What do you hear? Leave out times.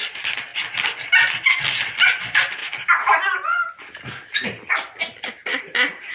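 A pug whining and giving short yips and barks in two bouts.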